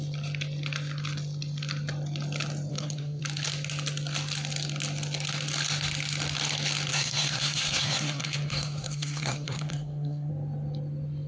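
Paper jelly-powder sachet crinkling as it is tipped and handled to pour the powder into a pan. Dense crackling starts about three seconds in and lasts about six seconds, with a few lighter crinkles before it, over a steady low hum.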